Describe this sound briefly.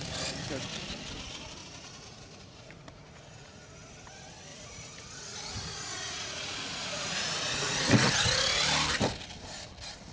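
HPI Savage Flux HP brushless electric RC monster truck driven at speed.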